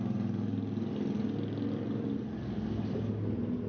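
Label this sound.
car engine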